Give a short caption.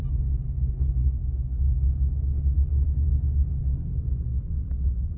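Steady low rumble of a car driving on an unpaved road, heard from inside the cabin.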